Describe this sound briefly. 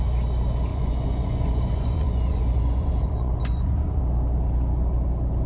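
A boat's engine runs steadily with a low hum.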